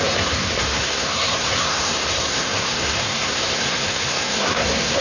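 Chopped onion and tomato frying in oil in an aluminium kadai for a tadka: a steady sizzle, with a light click near the end.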